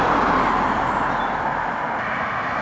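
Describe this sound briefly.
Road traffic going past: a loud, steady rush of cars on the road that starts and stops abruptly, swelling and easing as vehicles pass.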